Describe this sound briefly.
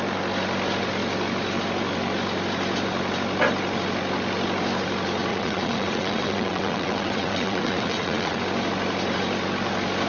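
Engine-driven generator running steadily at constant speed, a low, even hum with no change in load.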